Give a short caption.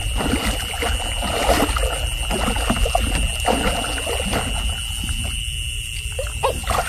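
Water splashing and dripping, with irregular knocks and rustles, as a fishing net is handled over the side of a small boat. A steady high-pitched whine runs underneath.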